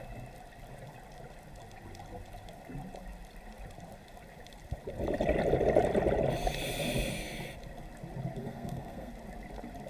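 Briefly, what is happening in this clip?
Scuba diver breathing through a regulator underwater, four slow breath cycles: each a loud low rumble of exhaust bubbles and a short hiss of air through the demand valve, with quieter water noise between breaths.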